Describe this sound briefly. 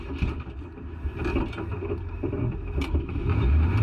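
Off-road vehicle's engine revving up and down in repeated bursts as it climbs a steep rocky hill, with scattered sharp knocks and clatter throughout.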